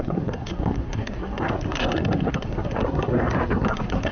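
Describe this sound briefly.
Wind rushing over the microphone of a camera riding on a moving mountain bike, with rapid rattling clicks from the bike jolting over the rough road surface.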